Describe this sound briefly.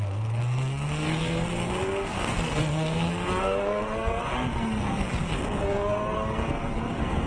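Open-wheel single-seat race car's engine heard from on board, its pitch repeatedly climbing and dropping as it revs up through the gears and back down.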